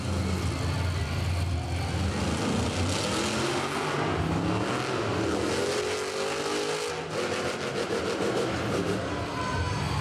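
Wild Side monster truck's engine revving loud as the truck drives across the dirt arena. The pitch climbs for several seconds, drops about two-thirds of the way through, then turns into a fast, even throbbing.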